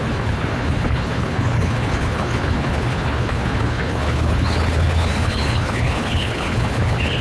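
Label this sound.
rain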